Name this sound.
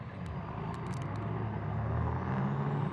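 semi truck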